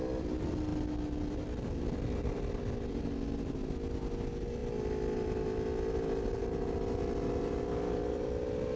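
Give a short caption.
Sport motorcycle engine heard from the rider's own bike at high speed, its note rising and falling slowly with the throttle over steady wind rush.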